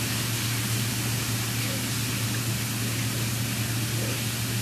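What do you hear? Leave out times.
Steady, unchanging hiss with a low hum underneath and no distinct events.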